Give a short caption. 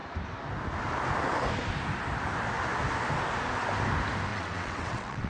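Road traffic.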